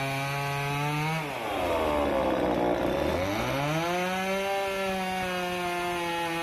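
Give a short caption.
Small two-stroke top-handle chainsaw running at high revs while cutting into a wooden stump. Its engine note falls and climbs back several times as the throttle is eased off and opened again between cuts.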